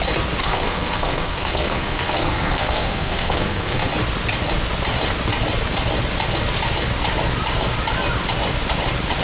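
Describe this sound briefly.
Homemade beer-can low-temperature-differential (LTD) Stirling engine running, its mechanism making a rapid, steady ticking.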